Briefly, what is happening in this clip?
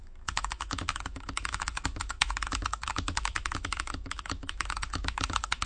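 Continuous fast typing on a stock, pre-built full-size mechanical keyboard with factory tactile switches: a dense clatter of keystrokes.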